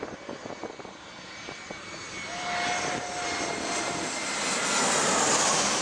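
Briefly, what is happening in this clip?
US Airways twin-engine jet airliner on final approach, passing low overhead.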